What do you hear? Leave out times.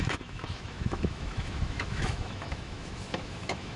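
A spin-on oil filter being twisted off by hand, with scattered small scrapes and clicks of skin and metal over a steady background noise.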